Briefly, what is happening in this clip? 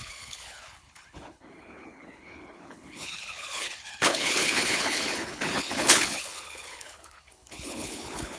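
Losi XXL2-E 1/8-scale electric monster truck's brushless motor whining up and down in three bursts of throttle, its tyres crunching and spraying loose gravel.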